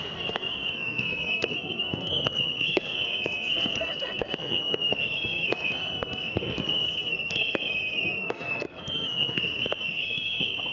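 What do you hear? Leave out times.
New Year's Eve fireworks going off in a dense stream of bangs and crackling.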